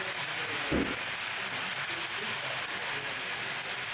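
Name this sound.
model train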